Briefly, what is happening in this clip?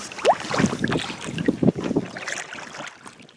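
Kayak paddles dipping and splashing in the water beside an Intex Explorer inflatable kayak, with wind on the microphone.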